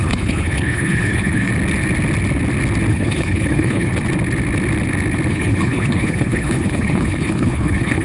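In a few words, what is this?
engine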